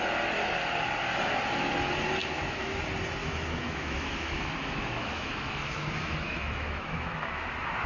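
Road traffic on a city street: vehicles passing close by, with a steady low engine rumble.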